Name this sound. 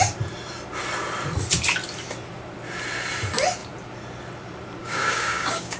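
blowing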